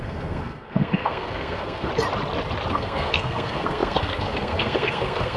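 Water splashing and churning around a small boat on a pond. There is a brief drop about half a second in, after which the splashing is denser and crackles with droplets.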